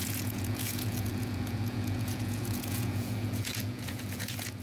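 Clear plastic bag crinkling in short rustles as a squishy toy inside it is handled, with a sharper crackle late on, over a steady low hum.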